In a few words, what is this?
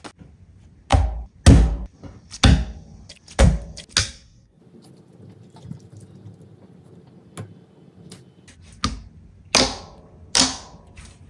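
slime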